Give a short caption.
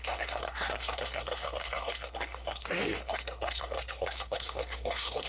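Wire balloon whisk beating dalgona coffee (instant coffee and sugar) by hand in a stainless steel bowl: rapid, even strokes of the wires scraping and clattering against the metal as the mixture is whipped.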